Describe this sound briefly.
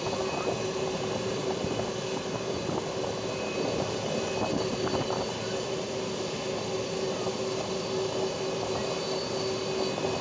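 Boeing 747's four jet engines running at low power as it taxis: a steady jet whine and rush with a constant drone.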